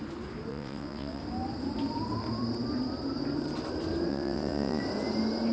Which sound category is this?
Sound effects > Vehicles